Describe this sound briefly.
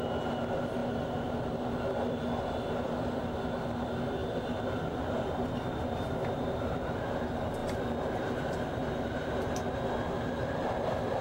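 Hamburg S-Bahn electric multiple unit running, heard from the driver's cab. The electric traction motors give a whine that rises steadily in pitch as the train accelerates, over a steady rumble of wheels on the track.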